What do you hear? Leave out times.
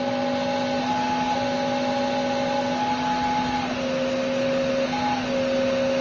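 Homemade cardboard pipe organ played from its keys, its wind supplied by a running vacuum cleaner because the wind chest leaks too badly to sound otherwise. Over the steady vacuum noise and a low hum, paper pipes sound steady whistly notes, usually two at once: a high note held most of the time while lower notes come in and cut off as keys are pressed and released.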